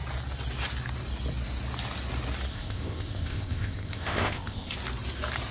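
Insects, crickets by their sound, chirring steadily at one high pitch, over a low pulsing hum. A few sharp clicks and knocks come near the middle and end.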